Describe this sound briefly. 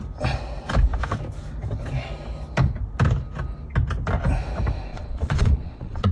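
Irregular clicks, knocks and scraping of hands and tools working the plastic parts of a car's gear shift assembly and console.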